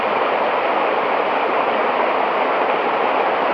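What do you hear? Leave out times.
Small waterfall running down a rock face: a steady, even rush of falling and splashing water.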